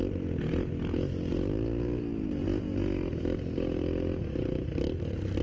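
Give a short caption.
Dirt bike engine running under way, its pitch rising and falling as the throttle is opened and closed.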